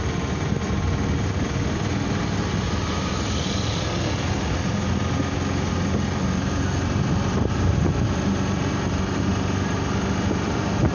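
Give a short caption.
Auto rickshaw (tuk tuk) engine running steadily while under way, heard from inside the open cab, with road noise.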